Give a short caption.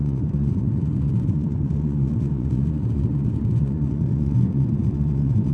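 Cabin noise of a Ryanair Boeing 737-800 climbing just after takeoff, heard from a seat over the wing. A steady low rumble of the jet engines and rushing air, with a faint steady whine above it.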